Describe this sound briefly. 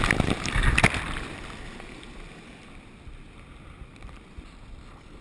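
Sea kayak moving through surf, with a steady wash of water around the hull.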